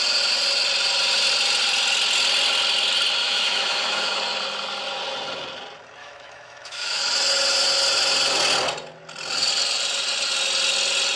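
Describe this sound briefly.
3/8" bowl gouge cutting into the inside of a wooden bowl blank spinning on a lathe: a loud, steady hiss of shavings peeling off, hollowing the bowl with the three-part bowl cut.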